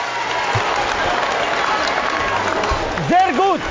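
Arena crowd applause and crowd noise as a boxing round ends, an even hiss-like din; near the end a voice starts speaking over it.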